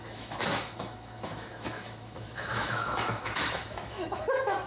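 Two sharp smacks of blows landing on a person, about half a second in and again past three and a half seconds, with rustling of bedding in between and a short voice sound near the end.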